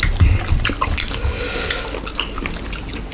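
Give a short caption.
Two people eating rice and curry with their hands: chewing, mouth and lip smacks, and fingers mixing wet rice on the plates, as a stream of small irregular clicks.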